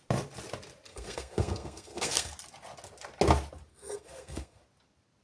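Packaging being handled: rustling and crinkling in irregular bursts, stopping near the end.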